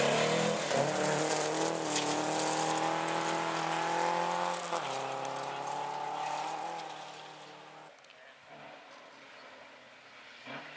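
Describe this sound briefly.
Two classic rally cars at full throttle on a gravel stage. The first, a Saab 96, accelerates hard past with its engine note climbing.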